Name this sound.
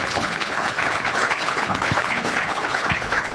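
applause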